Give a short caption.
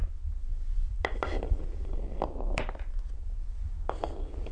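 Coloured balls running down a wooden marble-run track, with irregular clusters of quick clicks and clacks as they knock along the wood. A steady low hum runs underneath.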